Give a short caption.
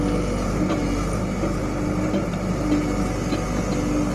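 Tata Hitachi excavator's diesel engine running steadily under load as it digs and loads. Occasional knocks and clatter of earth and stones drop into a tractor trolley.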